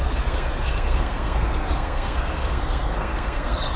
Berlin-Buch, derelict skater park - morning ambience, walking
Berlin Buch, walking over an derelict skater park.
(Sony PCM D50, DPA4060)